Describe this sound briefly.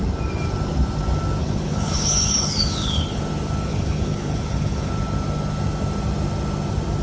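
Electric double-deck train standing at the platform, its equipment giving off a steady low hum and a thin steady whine.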